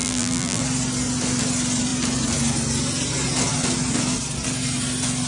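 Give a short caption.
A steady machine hum with a constant high hiss over it.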